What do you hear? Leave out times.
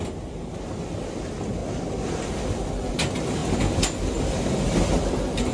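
Storm-force wind rushing steadily around a sailboat, with scattered sharp knocks and bangs.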